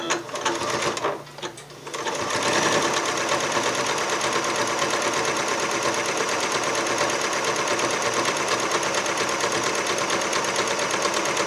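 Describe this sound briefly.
Computerized sewing machine with a walking foot stitching through quilt layers.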